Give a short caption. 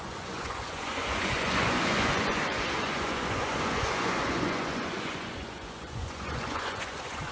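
Sea waves breaking on the beach.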